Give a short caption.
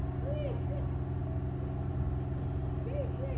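A motor vehicle engine idling close by.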